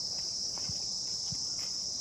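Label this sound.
insects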